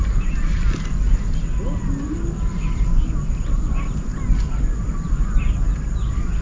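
Riverside ambience: small birds chirping again and again over a steady high insect drone, with a low rumble underneath.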